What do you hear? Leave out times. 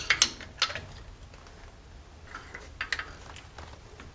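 Irregular metal clinks and taps as a screwdriver works the brake pad and a new slide pin is worked into a disc brake caliper, with the pin catching on the pad. The clinks come in short clusters.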